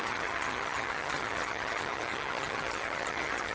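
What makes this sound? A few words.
applause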